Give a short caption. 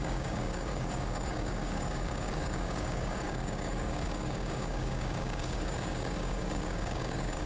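Steady, loud cockpit noise of a Boeing 777 flight simulator: a constant rush with a low rumble, the simulated engine and airflow sound of the airliner in flight, with a thin high whine running over it.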